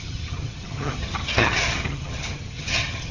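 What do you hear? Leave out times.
Building-fire ambience: a low rumble under scattered crackles and clicks.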